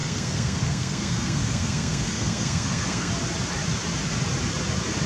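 Steady rushing outdoor background noise with a fluttering low rumble, like wind on the microphone; no distinct call or other event stands out.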